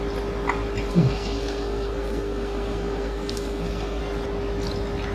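Close-miked chewing of food, with small wet squishes and clicks of the mouth. A short, falling hum of a voice comes about half a second in, over a faint steady hum.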